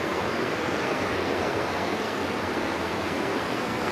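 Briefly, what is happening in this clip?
Steady rush of stream water pouring over rocks at a small waterfall.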